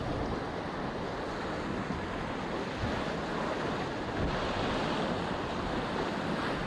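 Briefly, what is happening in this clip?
Whitewater rapids rushing and churning loudly around a packraft, heard up close from the boat, with wind noise on the microphone.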